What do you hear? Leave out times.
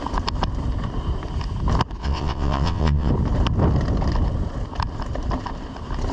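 Mountain bike riding fast down a dirt forest trail: tyres rolling over dirt and roots, with the bike knocking and rattling over bumps many times, and wind rushing over the camera microphone.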